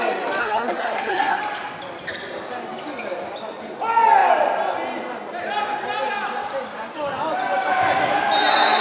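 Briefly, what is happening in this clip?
Handball match play: the ball bounced on the court floor, with many short squeaks gliding up and down in pitch, over players' and spectators' voices.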